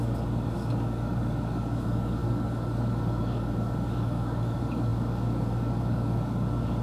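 Steady low background hum under a faint even hiss, with no distinct knocks or events.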